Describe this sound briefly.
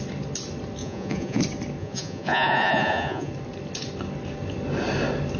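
Eating instant noodles: a fork and spoon clinking and scraping against a bowl, with repeated short slurps of noodles and broth.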